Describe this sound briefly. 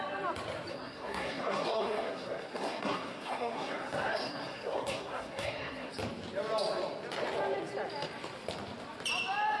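Voices calling out across a sports hall during handball play, with the short thuds of the handball bouncing on the hall floor, all echoing in the large room.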